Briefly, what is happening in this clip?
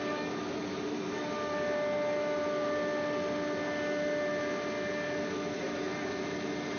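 Holztek CNC router running, its spindle giving a steady high whine over the rushing of the dust extraction while it cuts a cabinet panel.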